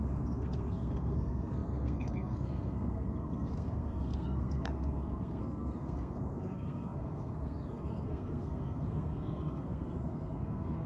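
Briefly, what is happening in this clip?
Mute swans and their cygnets feeding at the water surface, with soft scattered clicks and small splashes as their bills dabble in the water, over a steady low background rumble.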